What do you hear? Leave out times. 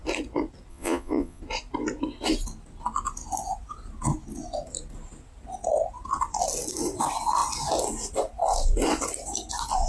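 Close-miked ASMR eating sounds: candy and gummy sweets being bitten, crunched and chewed, with many sharp crackling clicks and wet mouth sounds.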